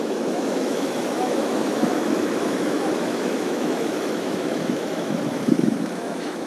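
Steady outdoor background hum, an even noise with no rhythm or clear tone, with a short bump a little before the end.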